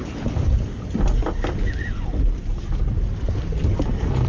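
Low rumble of a boat at sea with wind buffeting the microphone, and a few short knocks.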